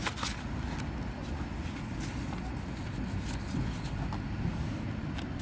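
Pages of a large hardbound photography book being handled and turned: paper rustling with a few sharp flicks, over a steady low rumble in the background.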